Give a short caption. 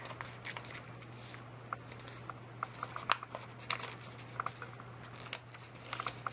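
Origami paper crinkling and rustling faintly in the hands as it is folded and creased, in many short crackles, over a faint steady low hum.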